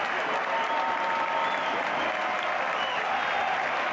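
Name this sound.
crowd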